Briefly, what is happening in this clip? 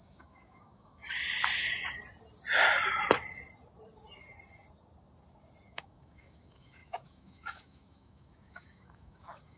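Footsteps on dirt and dry twigs with scattered light clicks, over a faint background of insects and birds.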